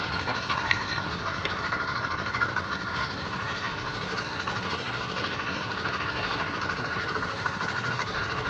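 Small pump engine running steadily with an even, rapid chugging, driving the pump that empties a fish pond.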